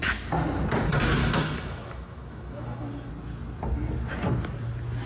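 A run of sharp clicks and knocks, the loudest about a second in and a couple more near the end, over a steady low hum: a composite-bodied race car's door being handled and opened.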